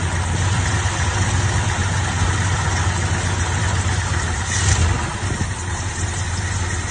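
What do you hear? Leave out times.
A 1969 Ford F250's V8 engine idling steadily while its Edelbrock four-barrel carburettor is being adjusted at the idle and choke.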